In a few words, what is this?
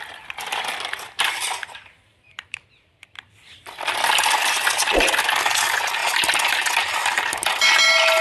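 rc car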